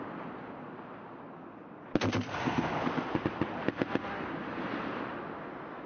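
M2 .50 caliber heavy machine gun firing a short burst about two seconds in, followed by a few more reports. Each burst trails off in a long rolling echo across the range, and the echo of an earlier burst is still fading as the sound begins.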